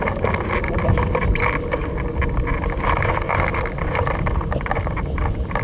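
Wind of about 10–15 mph buffeting the microphone of a camera mounted on a hang glider: a steady low rumble with frequent small clicks and taps.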